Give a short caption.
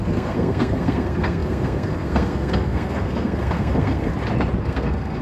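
Narrow-gauge steam train running, heard from an open carriage behind a Decauville 0-4-0 locomotive: a steady rumble of wheels on track with clicks from the rail joints.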